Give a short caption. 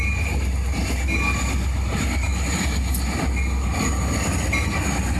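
Horn of an EMD GP40M-2 diesel locomotive sounding for a grade crossing.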